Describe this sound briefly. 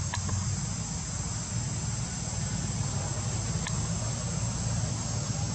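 Steady high-pitched drone of insects, with a low steady rumble beneath it and a few sharp, separate clicks spread through it.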